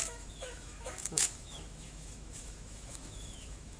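Dry coconut husk fibre rustling and crackling in short, sharp bursts as it is torn and handled. A few brief bird calls are heard, one a short falling chirp near the end.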